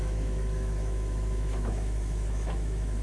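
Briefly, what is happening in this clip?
Mini excavator's diesel engine running steadily with a low hum, while the hydraulic boom lifts the bucket; a few faint knocks come through.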